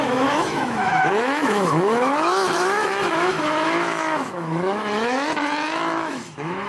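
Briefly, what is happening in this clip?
Drift car's engine revving hard, its pitch rising and falling again and again as the car slides, with the tyres squealing.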